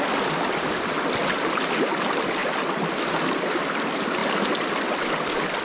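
Fast-flowing freestone stream rushing over rocks in a shallow riffle, a steady, even rush of water.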